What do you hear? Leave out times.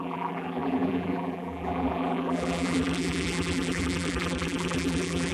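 Yakovlev Yak-55M's nine-cylinder M-14P radial engine and propeller running at high power for takeoff.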